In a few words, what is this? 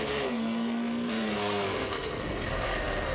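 car engine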